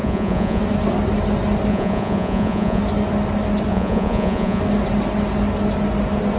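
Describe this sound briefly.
Cabin noise of a Scania K320UA articulated bus under way, its rear-mounted diesel engine running with steady road rumble.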